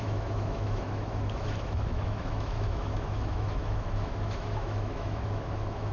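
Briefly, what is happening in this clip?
A catamaran's engine drones steadily while the boat motors along, with a low, even hum over the rush of water and wind.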